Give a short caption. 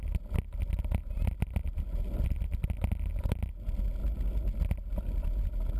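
Mountain bike rolling over a gravel dirt road: heavy wind rumble on the microphone, with a constant rattle and crackle of tyres over loose stones and jolts through the bike.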